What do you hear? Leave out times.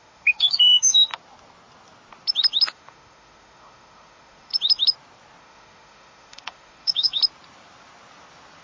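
European goldfinch singing in broken bouts of quick twittering chirps.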